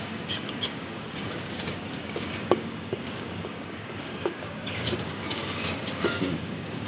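A clay pot nest knocking and scraping against a wire bird cage as it is worked into place by hand, with scattered small clicks and one sharp click about two and a half seconds in.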